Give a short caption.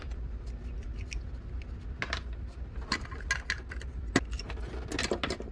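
Window air conditioner being dismantled by hand: long-handled cutters snip through its tubing and mounts, and sheet-metal parts clank and rattle as the fan motor is worked loose and lifted out.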